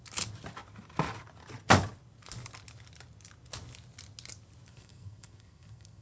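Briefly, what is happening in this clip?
Plastic shrink-wrap being torn off a Panini Select basketball hobby box.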